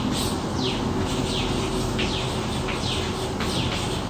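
Birds chirping: a steady run of short, downward-sweeping chirps, several a second, with a few faint taps and scrapes of chalk writing on a blackboard.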